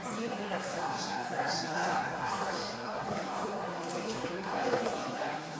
Muzej norosti, Museum des Wahnsinns, Trate, Slovenia - voices
Zgornja Velka, Slovenia, 20 June 2015, 19:57